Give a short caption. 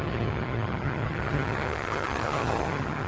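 Jet noise from a Boeing 787 airliner passing low on final approach: a loud rushing noise with a faint steady engine tone.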